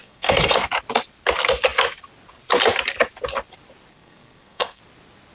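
Typing on a computer keyboard: quick runs of keystrokes in three short bursts, then one last keystroke about four and a half seconds in.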